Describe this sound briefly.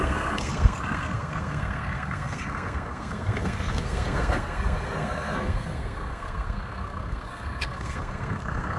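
Small Komatsu crawler dozer running and moving on its tracks.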